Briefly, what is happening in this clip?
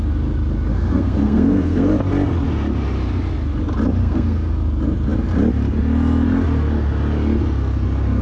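ATV engine revving up and down again and again as the quad is ridden, over a steady low rumble.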